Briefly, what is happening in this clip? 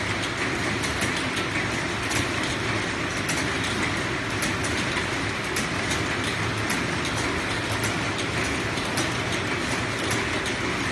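Automatic hinge-spring forming machine running steadily as it bends wire into double torsion springs, a continuous mechanical clatter of rapid clicks.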